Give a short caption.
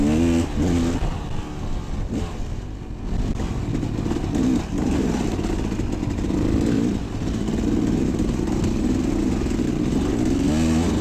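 Dirt bike engine running hard under changing throttle, its pitch rising and falling again and again as the rider accelerates, backs off and shifts.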